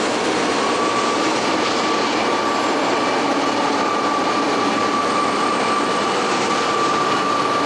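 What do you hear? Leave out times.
Steady factory machine noise with a sustained high whine.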